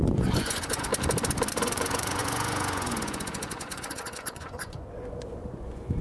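Craftsman Eager 1 push mower's small single-cylinder engine running with a rapid, even firing beat, fading toward the end.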